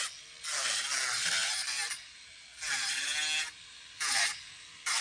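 Cordless angle grinder cutting through steel wire-mesh fencing in repeated bursts: one long cut, then several shorter ones. The motor's pitch sags as the disc bites into the wire and recovers between cuts.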